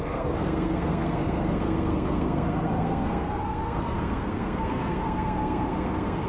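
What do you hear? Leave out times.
Go-kart engine running hard.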